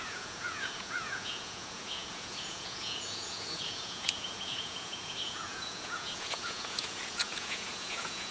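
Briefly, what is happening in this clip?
Woodland ambience: a steady high insect buzz with scattered short bird chirps.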